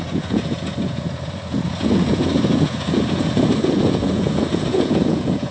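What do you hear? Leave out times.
Kubota combine harvester's diesel engine running steadily as the machine harvests rice, a continuous low rumble.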